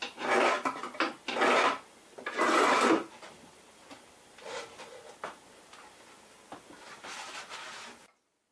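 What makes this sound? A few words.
wood rubbing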